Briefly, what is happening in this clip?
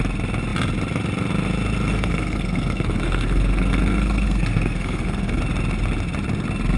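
Small single-cylinder flathead kart engines (Briggs & Stratton flathead class) idling steadily together in a line of karts, with a few small rises in level.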